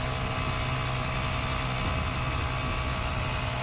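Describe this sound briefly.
Motorcycle engine running at a steady, unchanging pitch, with no revving.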